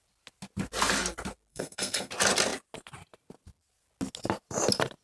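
Handling noise from small hard plastic toy parts: rustling and clicking in several short, irregular bursts, the loudest about four to five seconds in.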